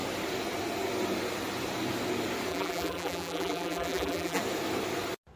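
Kärcher VC 3 Premium Plus 1100 W bagless canister vacuum cleaner running steadily with a constant whooshing motor drone. The sound cuts off suddenly about five seconds in.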